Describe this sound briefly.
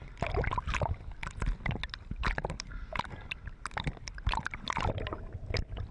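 Sea water splashing and sloshing around a camera held at the surface, with the lens dipping in and out: an irregular, dense run of sharp splashes.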